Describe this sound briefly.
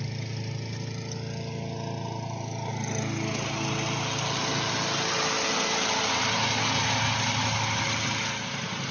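Remote-controlled tracked lawn mower with a front snow blade, its engine running steadily as it pushes snow, the engine note shifting slightly up and down.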